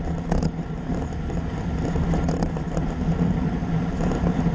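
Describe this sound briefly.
Steady wind and tyre-on-road noise from a camera mounted on a moving bicycle, with a low hum underneath.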